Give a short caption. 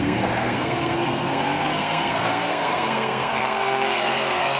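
Two V8 drag cars, a 1981 Chevy Malibu wagon with a 406 small-block Chevy and a 1968 Chevelle, idling staged at the line.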